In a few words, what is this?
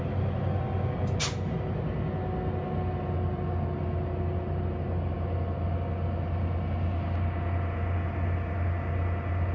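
diesel locomotive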